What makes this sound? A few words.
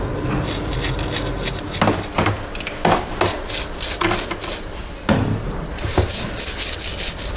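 hand tool work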